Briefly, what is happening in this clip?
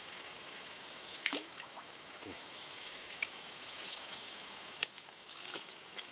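Insects drone steadily on one high, unbroken note across swampy woodland.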